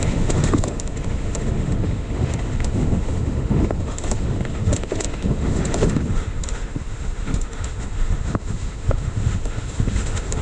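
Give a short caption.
A mountain bike rolling fast over a dirt and gravel trail. Wind buffets the handlebar-mounted microphone, the tyres run over the ground, and frequent small rattles and knocks come from the bike over the bumps.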